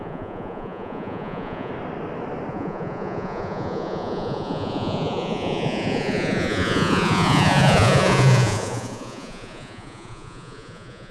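Agricultural seeding airplane flying in low and passing overhead. Its engine and propeller grow steadily louder, peak about eight seconds in with a falling pitch sweep as it goes over, then fade quickly as it flies away.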